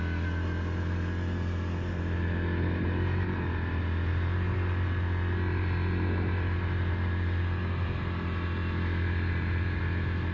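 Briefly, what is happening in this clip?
Yamaha Grizzly EPS SE ATV's single-cylinder engine running steadily under throttle as the quad picks up speed.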